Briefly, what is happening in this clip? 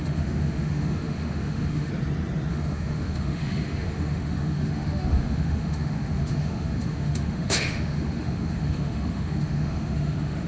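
Cabin noise of a Boeing 787-9 taxiing on the ground, its Rolls-Royce Trent 1000 engines at idle giving a steady low rumble and hum.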